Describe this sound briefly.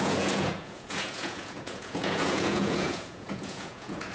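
Packing tape being torn and cardboard flaps handled on the top of a large cardboard box.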